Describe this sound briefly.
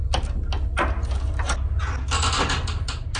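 Scattered knocks, clatter and rattling of a door and objects being handled and moved about in a storeroom.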